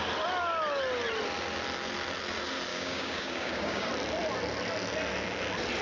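Short-track stock cars' engines running in a single-file pack at caution pace, a steady, dense rumble. A voice with falling pitch comes in about half a second in and fades by a second and a half.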